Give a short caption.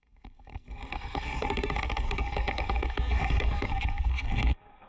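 Underwater noise from a camera on a speargun.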